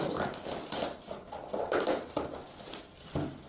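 Clear plastic shrink-wrap being torn off a cardboard trading-card box and crumpled in the hand: irregular crackling and rustling with a few sharp crackles.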